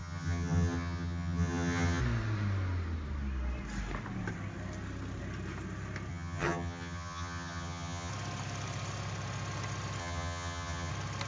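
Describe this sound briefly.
VW Passat B4's 2.0-litre 2E four-cylinder petrol engine running just after a start.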